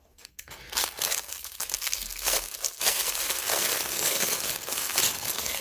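Clear cellophane wrapping crinkling as it is handled by hand, starting about half a second in and running on as dense crackling.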